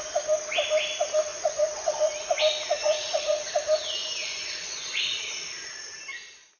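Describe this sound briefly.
Nature ambience of insects and birds.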